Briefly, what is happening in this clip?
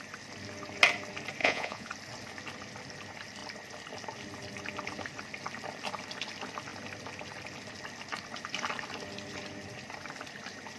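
Pot of meat, potato and carrot stew bubbling at a boil while it is stirred.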